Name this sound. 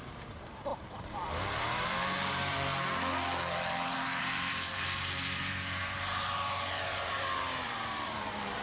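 paramotor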